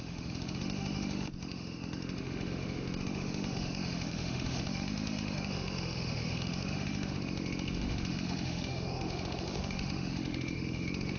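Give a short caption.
Husqvarna 576XP two-stroke chainsaw running steadily, cutting into a poplar trunk.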